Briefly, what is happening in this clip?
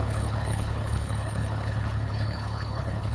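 Fiat 480 tractor's diesel engine running steadily with a low hum while pulling a seed drill.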